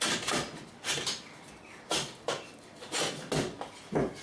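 Hammer knocking on a wooden block: about nine sharp knocks, mostly in pairs.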